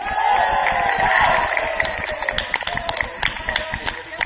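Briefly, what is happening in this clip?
Several footballers shouting and calling to each other at once across the pitch.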